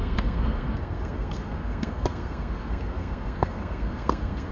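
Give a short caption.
Tennis balls struck by rackets and bouncing on a hard court during a forehand rally: a handful of sharp pops at uneven intervals, over a steady low rumble.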